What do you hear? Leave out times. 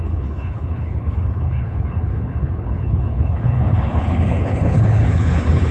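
Amtrak Pacific Surfliner push-pull train (Siemens SC-44 Charger diesel locomotive with a cab car leading) approaching from a distance.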